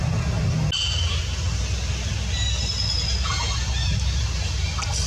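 A few faint, short high-pitched squeaks from an infant long-tailed macaque, over a steady low rumble.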